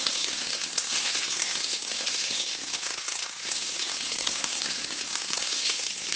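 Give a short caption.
Beetle sound: a dense, continuous high crackle of rapid fine clicks.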